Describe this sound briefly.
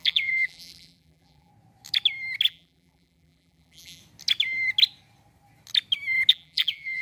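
Caged prenjak songbird calling over and over.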